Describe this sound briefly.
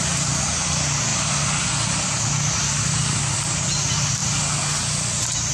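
Steady low mechanical hum under an even outdoor hiss, with a few faint clicks.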